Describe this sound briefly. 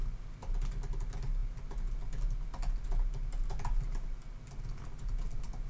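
Computer keyboard typing: a steady run of light key clicks.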